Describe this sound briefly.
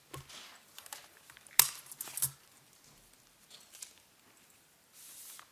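Scattered knocks, taps and clicks from people handling desk equipment and headsets, picked up by the desk microphones.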